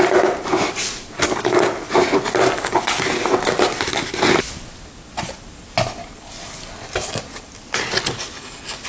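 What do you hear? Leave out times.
Crumpled brown packing paper crinkling and rustling as a parcel is unpacked by hand, in clusters.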